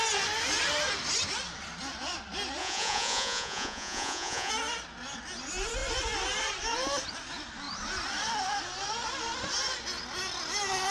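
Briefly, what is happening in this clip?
Several 1/8-scale nitro (glow-plug) RC buggy engines revving up and dropping back as the cars accelerate and brake. Their high-pitched notes overlap, rising and falling continually.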